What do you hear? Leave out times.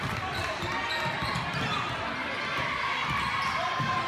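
Basketball bouncing on a hardwood gym floor during play, repeated thuds under the voices of players and spectators, echoing in the large gym.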